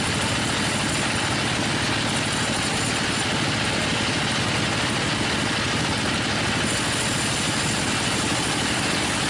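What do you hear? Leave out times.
Log bandsaw running steadily and cutting lengthwise through a teak log, a loud, even mechanical noise throughout.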